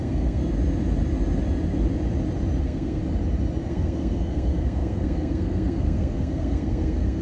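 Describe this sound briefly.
Steady cabin noise of an Airbus airliner heard from a front-row seat.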